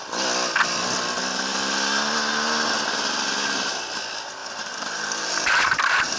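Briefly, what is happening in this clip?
Enduro dirt bike engine running on a rocky trail, its pitch rising and falling with the throttle.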